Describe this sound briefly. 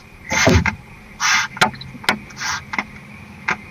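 Barn owls in a nest box.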